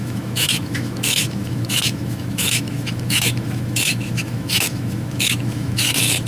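Colored pencil being sharpened in a small handheld plastic ColorIt sharpener, the blade shaving the wood and lead in short strokes as the pencil is twisted, about one and a half a second.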